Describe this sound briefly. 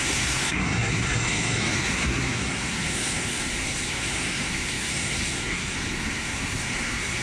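Hydraulic power unit of a 130-ton semi-automatic metal scrap baler running with a steady mechanical hiss and hum while the lid cylinder moves.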